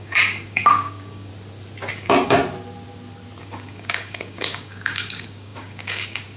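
Eggs being cracked on the rim of a glass bowl: a run of sharp taps and shell cracks, a few of them leaving the glass ringing briefly.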